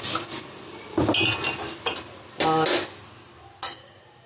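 A metal spoon or ladle knocking and clinking against a cooking pan and kitchen containers, four or five separate clinks spread across a few seconds.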